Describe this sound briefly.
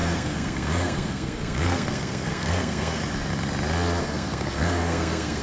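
Small gasoline engine of a kids' ride-on car running steadily while it drives, with irregular low surges and wind rushing over the microphone.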